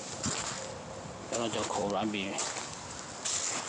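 A person speaking a few words about halfway through, with a few short scuffing noises between, footsteps on dry sandy soil.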